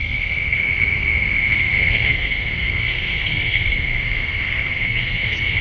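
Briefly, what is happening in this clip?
Night insect chorus.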